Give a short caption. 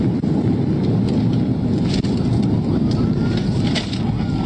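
Steady engine and road noise of a police patrol car driving fast in a pursuit, recorded by its dashcam.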